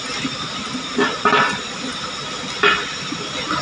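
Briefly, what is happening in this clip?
Sliced coconut and raisins pushed off a china plate into a metal pot of hot syrup.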